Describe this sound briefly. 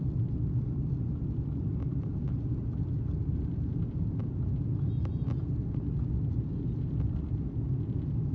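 Airbus A340-600's four Rolls-Royce Trent 500 engines heard from inside the cabin, spooling up to take-off thrust.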